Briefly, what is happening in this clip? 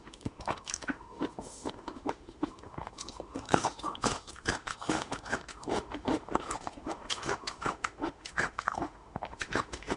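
Close-miked chewing and crunching of raw marinated shrimp, the shells cracking between the teeth in dense, irregular clicks, with wet sucking at the shrimp.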